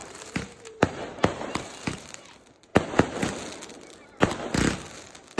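Fireworks going off in quick succession: a dozen or so sharp bangs, several in close pairs, each trailing off with an echo.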